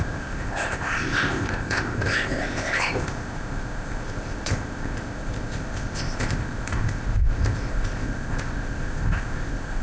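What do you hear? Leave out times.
Small plastic parts clicking and rattling as orange plastic wheels are handled and pushed onto the axles of a robot tank chassis: light, irregular clicks.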